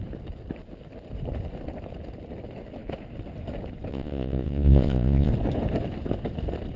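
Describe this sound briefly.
Mountain bike descending a rough trail, heard from a helmet camera: a steady rumble and rattle of tyres and frame over gravel, dirt and leaf litter, with wind on the microphone.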